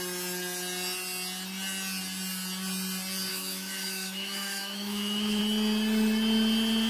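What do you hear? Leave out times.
Rotary tool spinning a felt bob charged with polishing compound inside a gun barrel's chamber, polishing it.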